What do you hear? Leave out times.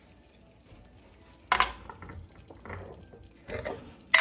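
A metal spoon knocking and scraping against a nonstick frying pan as tomato sauce is stirred and a spoonful of tomato paste is added.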